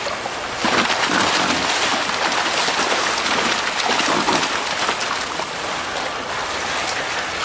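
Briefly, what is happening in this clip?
Shallow river running over a stony bed, a steady rush of water.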